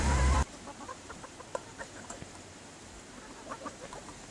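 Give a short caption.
A flock of partridge-coloured Italian (Leghorn) chickens clucking softly while feeding, with scattered sharp clicks.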